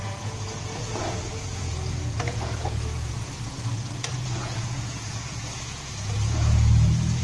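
Fried chicken pieces sizzling in sauce in a coated wok as a spatula stirs and tosses them, with a few light scrapes against the pan. A low hum swells for about a second near the end.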